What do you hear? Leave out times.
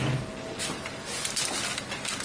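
Foil-lined metal baking tray pulled out of an oven over the wire rack: foil rustling and metal scraping with many small clinks.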